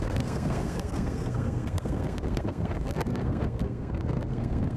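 Wind buffeting the microphone on a speedboat under way, over the steady drone of the boat's engine, with scattered short knocks.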